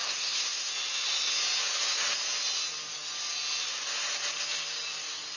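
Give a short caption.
Angle grinder running at a steady speed, its disc grinding into a steel hinge barrel to cut out the gaps between the knuckles.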